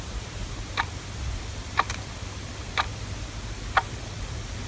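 Mechanical alarm clock ticking faintly, one tick a second, over a low steady room hum.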